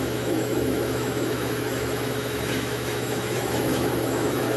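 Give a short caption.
High-velocity pet blow dryers running steadily, a motor hum under a rush of air, blowing through a husky puppy's coat after its bath.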